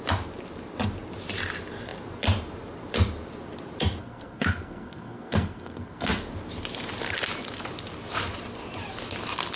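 Thick milky slime with frosted cornflakes mixed in being pressed and squished by hand, giving sharp wet pops about once or twice a second. In the last few seconds, as the slime is pulled apart, it turns to a rustling crackle of many small pops.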